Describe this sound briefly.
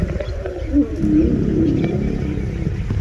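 A steady low background rumble.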